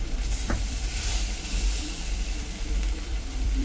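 Skinless chicken breast sizzling in a thin layer of oil in a non-stick frying pan on a low flame as the pieces are turned with a metal spatula; the sizzle swells about half a second in, with one light clink of the spatula against the pan.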